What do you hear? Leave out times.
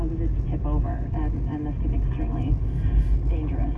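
A voice talking from the car radio over the steady low rumble of engine and tyre noise inside the cabin of a moving car.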